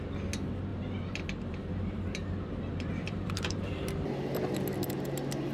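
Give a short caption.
Metal wrench clinking and clicking on the starter motor's mounting bolts, in short irregular taps, over a steady low hum.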